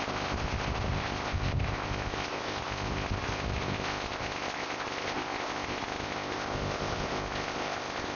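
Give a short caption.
Heavy rain falling steadily, with an uneven low rumble of strong wind on the microphone.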